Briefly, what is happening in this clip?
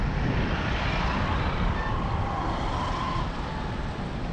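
Road traffic heard from a moving bicycle: a steady low wind rumble on the microphone.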